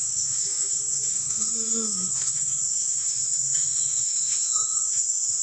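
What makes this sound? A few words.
insects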